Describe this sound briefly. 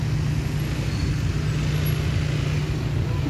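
Road traffic heard from a moving motor scooter: a steady, loud low rumble of engines and road noise.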